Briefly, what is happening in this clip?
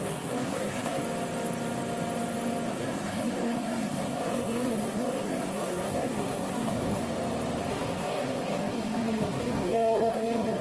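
Claas Jaguar 690SL self-propelled forage harvester chopping maize, its engine and chopper running steadily under load, mixed with the engine of a John Deere tractor pulling the silage trailer alongside.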